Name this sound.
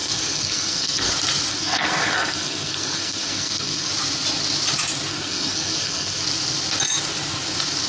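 frying onions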